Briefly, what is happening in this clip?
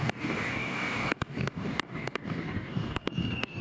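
Aerial fireworks going off in quick succession: sharp bangs from bursting shells.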